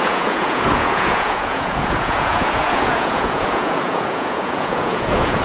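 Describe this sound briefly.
Small sea waves breaking and washing over low flat shore rocks in a steady, swelling rush, with wind rumbling on the microphone.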